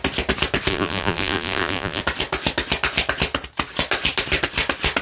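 An Animal Spirit oracle card deck being shuffled by hand: a fast, even patter of card clicks, about ten a second, with a brief pause about three and a half seconds in.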